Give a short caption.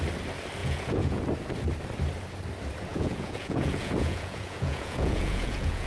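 Hailstorm: heavy rain mixed with hail pelting a paved yard in a dense, steady hiss.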